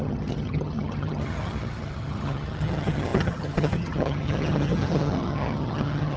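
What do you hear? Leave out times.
Kayak paddle strokes splashing and slapping water beside the hull, with wind buffeting the microphone. There are louder surges a few times.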